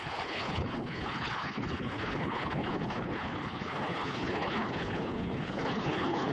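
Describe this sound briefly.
Avro Vulcan XH558's four Rolls-Royce Olympus jet engines during a low flypast.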